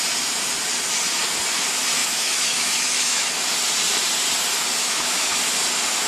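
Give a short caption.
Oxy-acetylene cutting torch hissing steadily as its jet of oxygen cuts through a steel plate.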